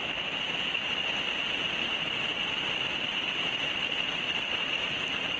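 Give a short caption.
Steady rushing of river water, with a steady high-pitched buzz on top of it.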